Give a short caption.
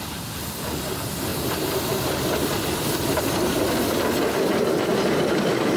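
A 15-inch gauge steam train runs close past, its wheels clicking over the rail joints.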